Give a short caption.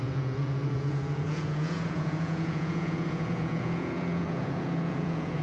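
Snowmobile engine running at speed along a trail, one steady note that climbs slowly as the sled gathers speed.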